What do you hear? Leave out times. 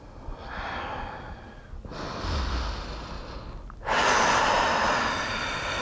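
Slow, deep human breathing.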